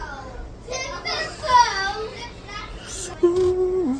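Indistinct voice sounds without clear words, ending in a short, steady hum.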